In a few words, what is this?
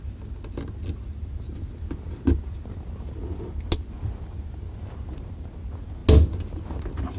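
dish rack stop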